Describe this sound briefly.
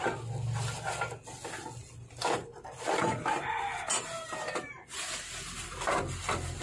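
Salvaged microwave oven parts (magnetrons, capacitors, transformers) knocking and clinking against each other as they are rummaged through by hand: a string of sharp, irregular knocks.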